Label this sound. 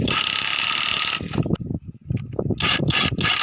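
ratchet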